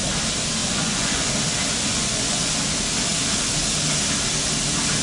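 Steam locomotive standing still, hissing steam steadily.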